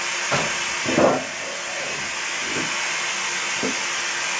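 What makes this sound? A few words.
phone speaker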